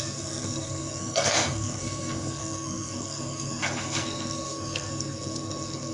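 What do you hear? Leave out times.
Cooking oil heating in a small frying pan on an induction cooktop, brought up to frying temperature.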